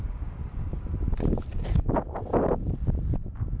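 Wind buffeting the microphone, a loud low rumble throughout, with a few short rustling bursts in the middle.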